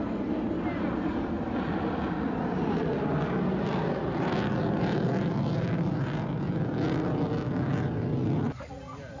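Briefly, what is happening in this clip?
An aircraft flying past.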